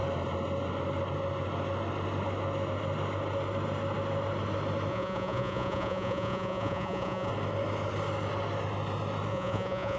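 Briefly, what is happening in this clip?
Stationary wheat thresher running steadily while wheat sheaves are fed into it: a loud continuous mechanical drone with a steady low hum and a steady higher tone.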